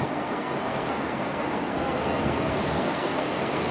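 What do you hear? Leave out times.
A train running and growing steadily louder.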